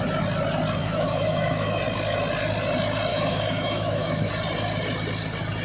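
Mahindra Arjun 555 tractor's four-cylinder diesel engine running steadily under load, pulling a rotavator that churns mud and water while puddling a flooded paddy field.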